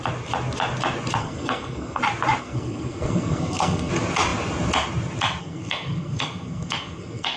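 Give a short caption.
Kitchen knife slicing shallots and chillies on a wooden cutting board.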